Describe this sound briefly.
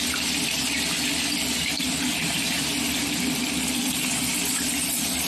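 Hot mustard oil sizzling steadily in a kadai, heated for frying fish.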